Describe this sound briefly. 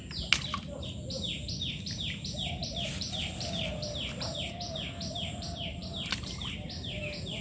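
Birds calling in the open.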